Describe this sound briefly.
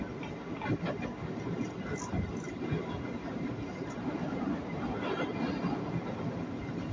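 Ex-JR 205 series electric commuter train running, heard from inside the carriage: a steady rumble of wheels on rail with scattered clicks over the rail joints.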